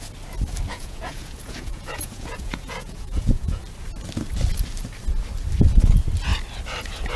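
Golden retrievers panting, with a few low rumbles from handling or wind on the microphone about halfway through.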